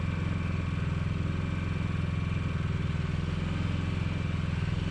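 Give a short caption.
An engine running steadily at idle.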